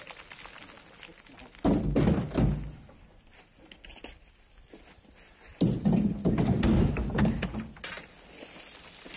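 Two bursts of low thudding and rumbling from loose earth and stones on a steep dirt slope: a short one about one and a half seconds in and a longer, louder one from about five and a half to seven and a half seconds in.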